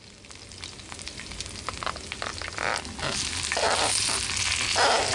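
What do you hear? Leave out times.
Garlic and eggplant frying in oil in an oval cast-iron skillet, with clicks and knocks as the pieces are turned with metal tongs.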